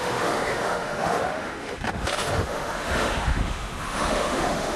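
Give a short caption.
Skateboard wheels rolling and carving on a concrete bowl, a continuous rough rumble.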